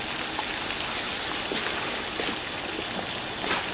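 Steady background hiss of a working commercial kitchen, with a few faint clicks.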